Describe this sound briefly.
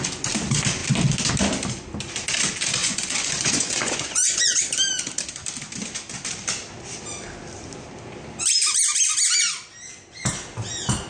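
Squeaky tennis balls squeaking again and again in clusters of quick squeaks as a Scottish terrier bites and chews them.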